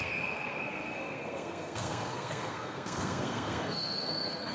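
Busy sports-hall din: a dense wash of distant voices and ball bounces echoing in a large hall, with a high steady squeal for the first two seconds and another, higher one near the end.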